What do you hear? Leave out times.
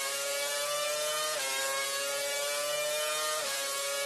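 Renault Formula 1 V10 engine running at very high revs on a test bench.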